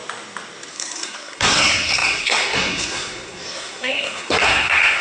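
Table tennis rally: the plastic ball clicks sharply off the rackets and table about three to four times a second for roughly two seconds. As the point ends a loud shout breaks in, and more loud voices follow near the end.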